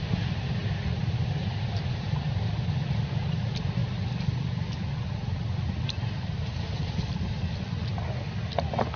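Steady low outdoor background rumble with a faint hiss, broken by a few faint short high clicks; the sound cuts out abruptly just before the end.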